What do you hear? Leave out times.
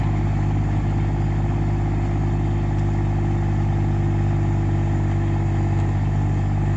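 Massey Ferguson GC1710 sub-compact tractor's three-cylinder diesel running steadily under load while it works the backhoe.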